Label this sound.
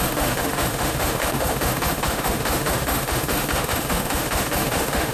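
engine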